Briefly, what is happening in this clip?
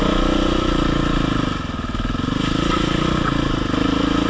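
KTM 500 single-cylinder four-stroke dirt bike engine running hard over a rocky trail, its pitch rising and falling again and again with the throttle. Occasional sharp knocks and clatter come from the bike hitting loose rocks.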